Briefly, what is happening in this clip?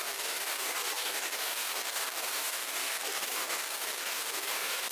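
Shallow stream running steadily, with irregular splashing and sloshing as a person wades through the water and works in it with her hands.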